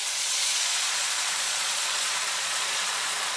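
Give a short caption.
White wine poured into a hot cast-iron skillet of caramelized red onions, hissing and sizzling as it deglazes the pan for a pan sauce.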